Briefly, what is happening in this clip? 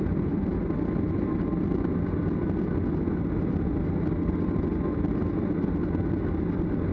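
Cabin noise of a jet airliner taxiing: a steady low rumble of its engines running at taxi power.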